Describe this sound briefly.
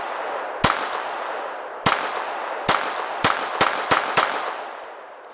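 Eight .22 LR pistol shots from a Glock 29 fitted with an Advantage Arms .22 conversion kit.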